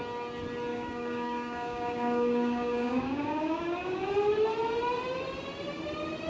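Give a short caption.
Electric train's traction converter whining as it pulls away.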